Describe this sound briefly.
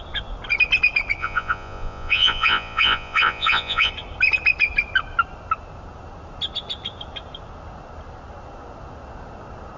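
A pair of bald eagles calling together in their morning duet.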